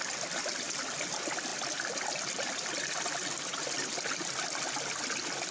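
Shallow rocky stream running steadily, water trickling and rushing over stones in a small cascade.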